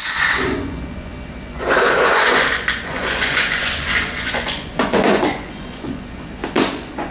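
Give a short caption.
Dry dog kibble scooped from a plastic container and poured into a bowl.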